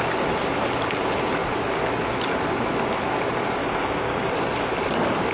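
Steady rushing background noise with a few light clicks, a louder short clatter about four and a half seconds in, and a brief high beep just before the end.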